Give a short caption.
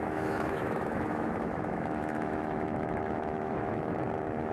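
Yamaha RX-King's two-stroke single-cylinder engine pulling under way.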